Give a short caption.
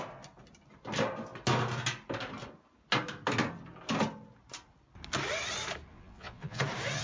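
Clattering and scraping as a washing machine's steel casing panel is prised and pulled off, with a few longer scraping stretches.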